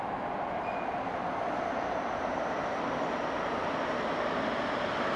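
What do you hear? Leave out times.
Tsukuba Express train, set TX-2165, approaching an underground station platform through the tunnel: a steady rolling rumble of wheels and motors that grows gradually louder as it nears.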